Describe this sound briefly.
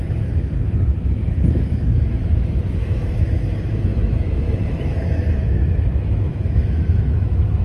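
Double-stack container train rolling past with a steady rumble and clatter of steel wheels on rail.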